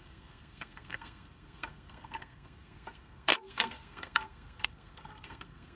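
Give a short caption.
A run of sharp knocks and clicks as a bamboo fish trap and a wooden stick are handled on a muddy bank.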